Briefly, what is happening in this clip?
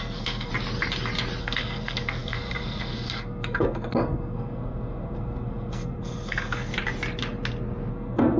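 Aerosol can of Krylon spray paint hissing in long sprays, with a short break, as the paint is laid on the water for a hydro dip.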